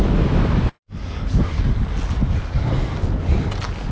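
Wind buffeting the microphone, a rough low rumble with no steady tone, cut off completely for a moment about a second in.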